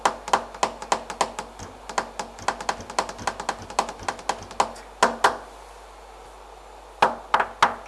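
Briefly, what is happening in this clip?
Darbuka (goblet drum) played by hand.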